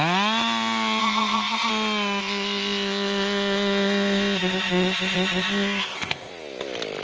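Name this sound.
chainsaw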